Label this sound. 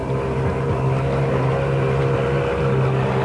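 jet boat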